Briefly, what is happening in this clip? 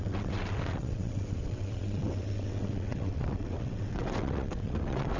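Motorbike riding along with its engine running steadily, under heavy low wind rumble on the microphone.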